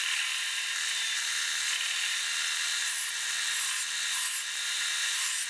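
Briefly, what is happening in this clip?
A bandsaw cutting a wooden board.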